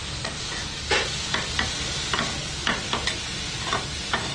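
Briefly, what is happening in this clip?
Food sizzling on a hot flat-top griddle.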